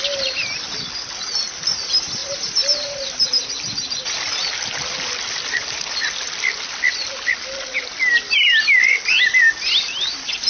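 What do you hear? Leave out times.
Birds chirping and singing in short, repeated phrases.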